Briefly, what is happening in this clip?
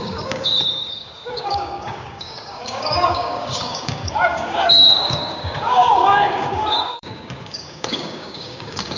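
Live gym sound of a basketball game: players' voices shouting and calling across the echoing hall, a basketball bouncing on the hardwood, and short high shoe squeaks.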